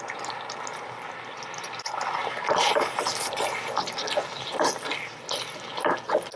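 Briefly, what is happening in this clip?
A small wooden spatula stirring thick coconut-milk and shrimp-paste sauce in a miniature metal pan. Scattered sharp clicks and taps of wood on metal come in three bunches, over a soft wet sound of the thick sauce being worked.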